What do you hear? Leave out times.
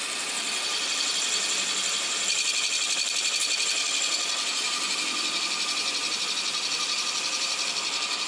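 Lathe running and boring out the inside of a new bush for a submersible motor, a steady mechanical clatter with a fine, very rapid rhythm.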